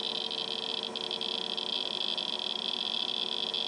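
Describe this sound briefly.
Geiger counter switched on and sounding a dense, fast crackle of clicks that blends into a high buzz, starting abruptly: a high count rate from X-rays given off by sticky tape being peeled in vacuum.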